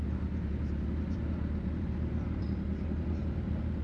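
Sport motorcycle engine running at low speed in a slow roll, a steady low hum, with one short rev that rises and falls near the end.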